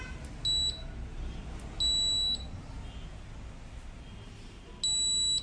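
Whirlpool split air conditioner circuit board's buzzer beeping at a high pitch in answer to remote-control button presses, a sign that the repaired board is receiving the remote's commands. A short beep about a second in is followed by two longer beeps of about half a second, near two and five seconds.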